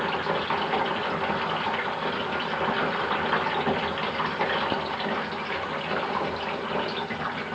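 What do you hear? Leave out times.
Water running steadily in a continuous gushing stream.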